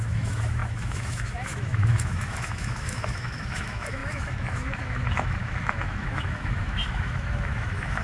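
Low, steady rumble of pickup trucks running slowly in a line, with the voices of people around them.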